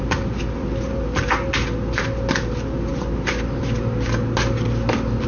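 A tarot deck being shuffled by hand: a series of light, irregular card snaps, about two a second.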